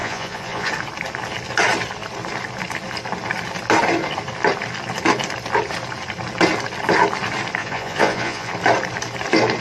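Metal spoon scraping and knocking against an aluminium pot as thick macaroni in a milk sauce is stirred, with irregular strokes about once a second.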